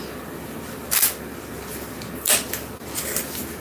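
Two short, sharp clicks, about a second in and again about two and a half seconds in, the second louder: plastic cups and a stir stick being picked up and set down on the work table.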